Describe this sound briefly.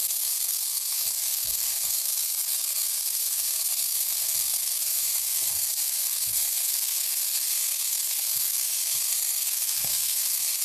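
Beef chunks searing in hot olive oil in two frying pans: a steady sizzle, with a few faint knocks as pieces are set into the pans and moved with tongs.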